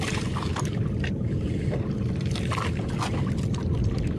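Water lapping and splashing irregularly against an outrigger boat's hull, over a steady low rumble.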